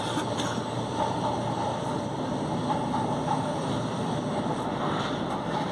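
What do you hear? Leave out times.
São Paulo Metro Line 1 train running.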